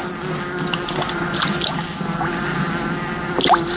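A flying insect buzzing in a steady hum, with a few short clicks near the end.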